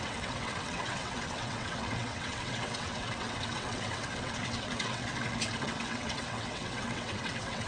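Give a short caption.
Steady rushing background noise with a low steady hum under it and a few faint clicks.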